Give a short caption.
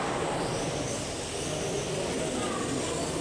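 High whine of 1/12-scale electric RC racing cars with 10.5-turn brushless motors, rising and falling as they accelerate and brake round the track, over a background of voices echoing in the hall.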